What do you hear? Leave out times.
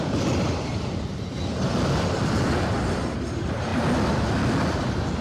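Autorack freight cars rolling past at close range.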